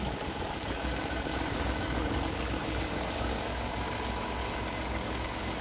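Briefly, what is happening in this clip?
Paccar MX13 inline-six diesel engine of a Peterbilt 389 idling steadily, heard close up in the open engine bay.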